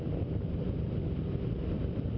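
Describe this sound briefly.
Ultralight trike's engine running steadily in flight, heard from the open cockpit with wind rushing over the microphone.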